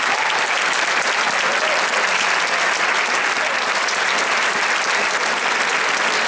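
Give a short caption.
Concert audience applauding steadily, a dense, even clapping from a full hall.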